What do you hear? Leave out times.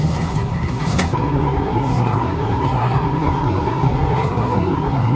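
Running noise of the Twilight Express sleeper train heard inside its dining car: a steady low rumble.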